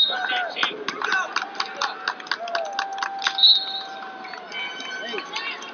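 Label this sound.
whistle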